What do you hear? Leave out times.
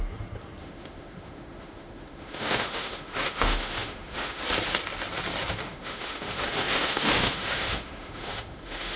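Plastic packaging film crinkling and rustling as hands pull and tear clear wrap off a bubble-wrapped parcel, in irregular bursts.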